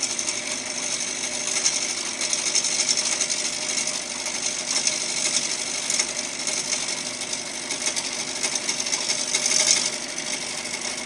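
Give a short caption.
Wood lathe running with a bowl gouge cutting a glued-up blank of mixed hardwoods.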